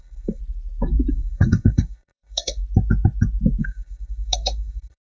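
Computer mouse button clicking, each click a quick double snap of press and release, heard at the start, about two and a half seconds in and about four and a half seconds in. In between comes a run of duller, rapid taps over a low rumble.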